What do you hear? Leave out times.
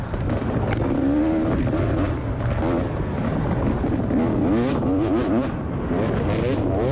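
2017 KTM 250 XC-W two-stroke dirt bike engine revving hard under load, its pitch climbing and dropping again and again as the throttle is worked through the gears. Wind rushes over the helmet-mounted microphone, with knocks from the rough trail.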